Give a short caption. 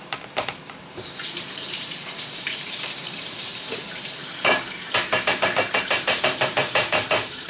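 Kitchen tap running into the sink while rice is rinsed in a strainer, with knocks and clinks of dishes.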